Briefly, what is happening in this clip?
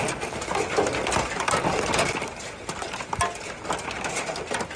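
Rain pattering on corrugated tin sheets.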